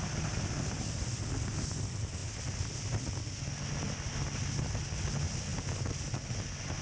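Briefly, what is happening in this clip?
Motorcycle cruising at steady highway speed: the engine holds a constant low drone under heavy wind rushing over the microphone, with road noise.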